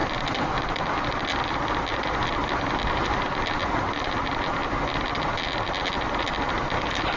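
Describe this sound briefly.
Steady wind and road noise inside a moving car.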